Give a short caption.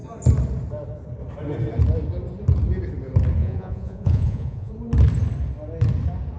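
Basketballs bouncing on a hardwood gym floor with players' footsteps, short high shoe squeaks and players' shouts, all echoing in a large gym.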